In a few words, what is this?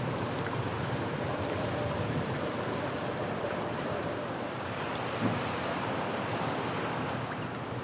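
wind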